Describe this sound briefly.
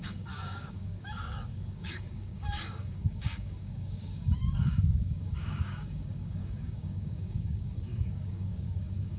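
Osprey calling from its perch.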